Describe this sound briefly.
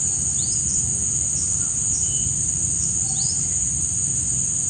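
Steady high-pitched chorus of insects, with a low steady rumble underneath and a few short, scattered high chirps.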